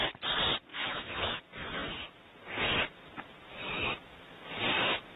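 Barn owl nestlings giving harsh hissing begging screeches at a prey delivery. The calls come as a string of noisy bursts about half a second long, roughly once a second, some louder than others.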